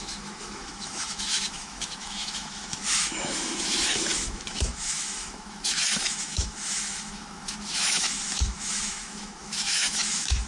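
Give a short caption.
Plastic trading-card pack wrapper crinkling as it is pulled off.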